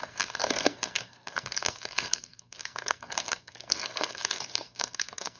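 Foil wrapper of an O-Pee-Chee Platinum hockey card pack crinkling in the hands as it is handled and opened, an irregular crackling rustle with a couple of brief lulls.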